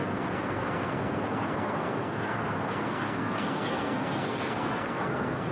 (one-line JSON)
{"title": "Gallus, Frankfurt, Deutschland - frankfurt, main station, sbahn department", "date": "2012-03-25 11:40:00", "description": "At the main station s-bahn tracks. The sound of the tunnel reverbing atmosphere and an announcemnt.", "latitude": "50.11", "longitude": "8.66", "altitude": "112", "timezone": "Europe/Berlin"}